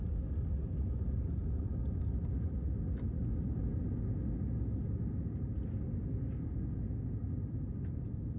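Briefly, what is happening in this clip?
Airliner cabin noise on final approach: a steady rumble of engines and airflow.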